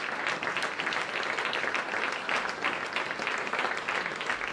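Theatre audience applauding: a dense, steady patter of many hands clapping at once.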